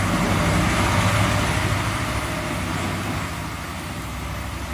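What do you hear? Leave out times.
A woman's voice says one word.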